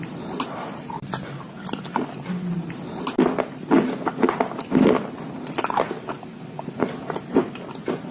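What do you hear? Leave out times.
A person biting and chewing dry white chalk pieces: irregular crisp crunches with quieter chewing between them.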